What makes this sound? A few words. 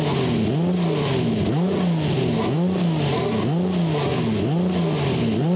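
car engine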